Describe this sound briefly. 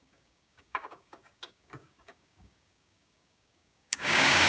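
SPAL electric cooling fan on an oil cooler switching on suddenly and running with a steady rush of air and motor hum.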